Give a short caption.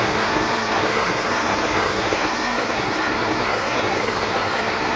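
Water of a small mountain waterfall and its cascading stream rushing and splashing over rocks, a loud, steady rush that does not let up.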